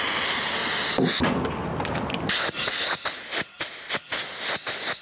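Compressed air hissing steadily through an air-line fitting to pressurise a welded aluminium radiator, cut off after about a second with a click. Then a quick run of about a dozen squirts from a trigger spray bottle, spraying soapy water over the welds to check them for leaks.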